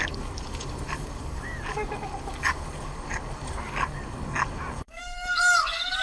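A group of Humboldt penguins calling, short honking squawks over a steady noisy hubbub. About two-thirds of the way in it cuts to another bird giving a run of loud repeated calls, each note rising and falling in pitch.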